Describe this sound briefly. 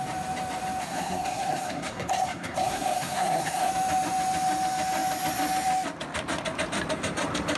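Steam locomotive whistle on one steady pitch.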